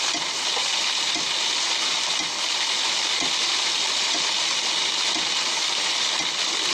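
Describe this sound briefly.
Steady rain falling, an even hiss.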